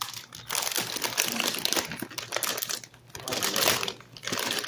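Crinkly plastic snack bag of tortilla chips rustling and crinkling as a hand rummages inside it, in several bouts with short pauses between them.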